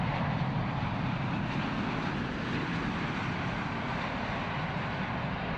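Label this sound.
jet engine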